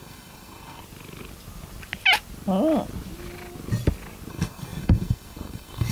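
Tabby cat purring, with a short chirping meow a little over two seconds in. It then rubs its face against the camera, and its fur brushes and bumps the microphone.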